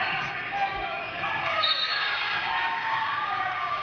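A basketball bouncing on a hardwood gym floor, with overlapping voices of players and spectators echoing in the gym.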